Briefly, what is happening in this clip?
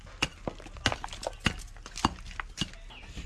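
Loose soil being tamped down with a wooden stick.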